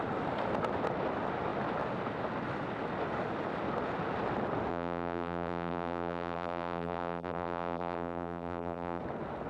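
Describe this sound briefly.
Wind buffeting the microphone of a moving camera, mixed with the rumble of wheels rolling over brick paving stones.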